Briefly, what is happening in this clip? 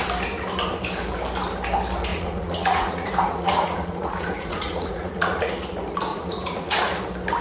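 Water splashing and churning hard in a plastic trough, thrown up by a homemade coil-driven neodymium-magnet piston engine.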